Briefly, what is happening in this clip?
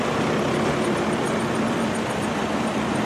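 Diesel engines of large Fendt and John Deere farm tractors running steadily as the tractors drive past one after another, a continuous loud drone.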